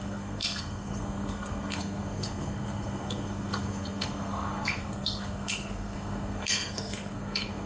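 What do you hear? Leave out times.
Metal spoon and wooden chopsticks clinking and scraping against ceramic bowls while eating, in sharp scattered clicks. A steady low hum runs underneath.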